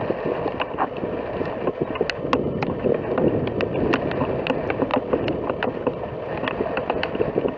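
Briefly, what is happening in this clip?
Wind blowing on the microphone outdoors, a steady rushing noise broken by frequent sharp clicks.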